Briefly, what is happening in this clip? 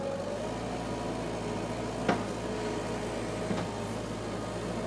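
Bobcat 753 skid-steer loader working, its diesel engine running with the pitch rising and falling as it revs. Its reversing alarm beeps in short runs.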